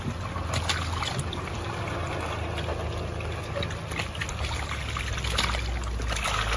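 Pond water trickling and sloshing as live fish are handled in a seine net in the shallows, with a few sharp splashes, the loudest about three-quarters of the way through.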